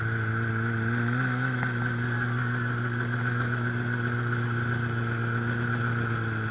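Snowmobile engine running steadily, heard from the rider's seat, its pitch rising briefly about one and a half seconds in.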